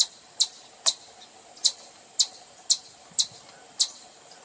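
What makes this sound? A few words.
chipmunk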